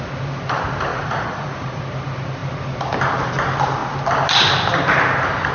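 Table tennis ball clicking off rackets and the table in a rally: a few light ticks about half a second in, then a quick run of hits, the sharpest and loudest near four and a half seconds in, with a short ring in the hall after it.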